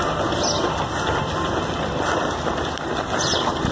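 Outdoor street ambience with a few short bird calls and a single sharp click about three seconds in.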